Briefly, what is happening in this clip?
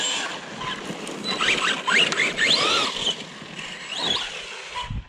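Arrma Big Rock RC monster truck being driven hard: its electric motor and drivetrain whine, rising and falling over and over with the throttle, over a rough hiss.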